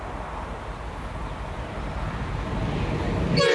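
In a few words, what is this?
train horn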